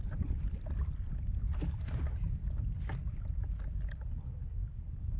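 Strong wind rumbling on the microphone, with scattered splashes and water slapping at a small boat's side as a hooked black bass thrashes at the surface.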